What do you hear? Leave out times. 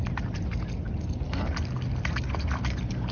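Mute swans dabbling for grain with their bills in shallow water.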